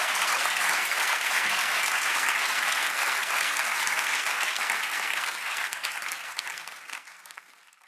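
Live audience applauding, a dense steady clapping that fades away from about five and a half seconds in and is gone shortly before the end.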